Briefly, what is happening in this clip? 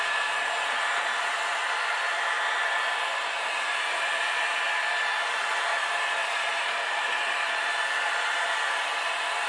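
Electric heat gun blowing hot air onto an engine casing: a steady rushing of air with a thin, constant high whine from its fan.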